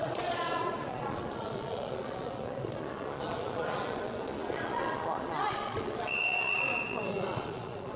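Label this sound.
whistle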